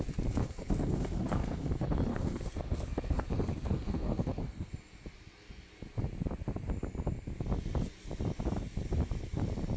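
A plastic courier mailer and the paper comic inside it being handled and pulled out, with dense crinkling, rustling and bumps close to the microphone. It eases off briefly about halfway through.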